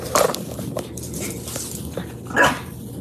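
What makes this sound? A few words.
dog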